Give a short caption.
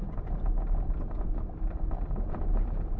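Four-wheel-drive vehicle driving slowly over a rough gravel track, heard from inside the cab: a steady low rumble of engine and tyres with continuous jostling and rattling from the uneven surface.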